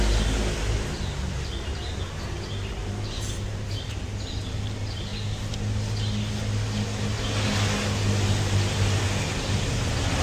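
Road traffic running past: a steady low engine rumble that eases in the middle and builds again near the end, with faint high chirps a few seconds in.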